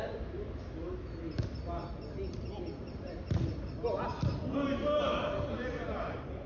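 A football being kicked during play on an artificial-turf pitch: three sharp thuds, the loudest near three and a half seconds in, with players calling out during the play.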